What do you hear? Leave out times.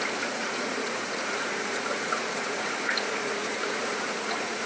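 Steady rushing and trickling of water circulating in a reef aquarium, with a faint steady hum underneath.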